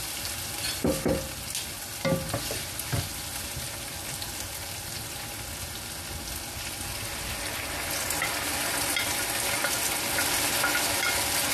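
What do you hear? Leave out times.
Chunks of vegetables and chicken sizzling in a large pot while being stirred with a wooden spatula, which knocks and scrapes against the pot in clusters of sharp clacks.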